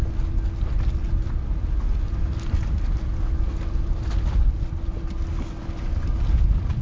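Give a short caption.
Wind rumbling on the microphone over the steady hum of a Boeing 929 jetfoil's gas turbines and waterjets, carried across the harbour as the vessel passes.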